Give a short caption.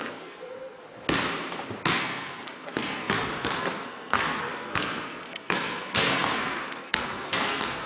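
A basketball bouncing on a hardwood gym floor.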